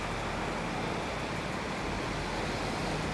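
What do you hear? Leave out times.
Steady wind rush and road noise from a moving KTM Duke 200 motorcycle, its single-cylinder engine running underneath at an even pace.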